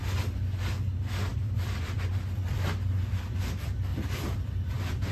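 Wad of paper towels dabbed and rubbed against rough stained plaster rock, blotting off excess stain, with short papery scuffs about twice a second. The rough plaster is shredding the towel. A steady low hum runs underneath.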